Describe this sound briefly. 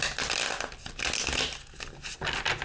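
A deck of tarot cards being riffle-shuffled by hand.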